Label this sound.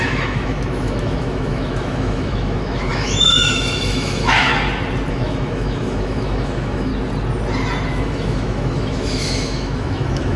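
animal calls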